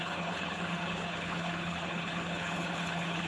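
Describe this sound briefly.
Metal lathe running with a twist drill in the tailstock boring into a workpiece spinning in the chuck.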